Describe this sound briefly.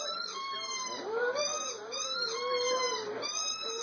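A small dog howling.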